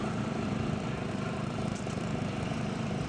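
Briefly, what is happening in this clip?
Craftsman riding lawn mower engine running steadily at a constant speed.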